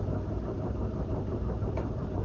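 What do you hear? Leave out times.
A Crompton Greaves High Breeze 56-inch ceiling fan runs faintly on medium speed with a low hum and a rush of air.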